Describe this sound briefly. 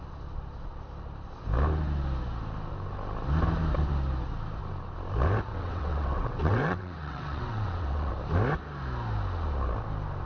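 Porsche 997 Carrera 4's 3.6-litre flat-six exhaust under load through the six-speed manual.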